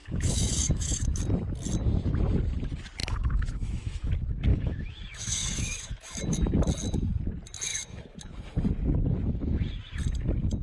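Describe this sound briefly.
A spinning reel whirring in repeated short bursts as its handle is cranked to work a lure back in. Under it, wind buffets the microphone and water laps.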